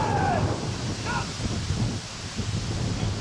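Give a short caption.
Wind buffeting the microphone with a steady low rumble, under indistinct distant shouts and calls from people on the field.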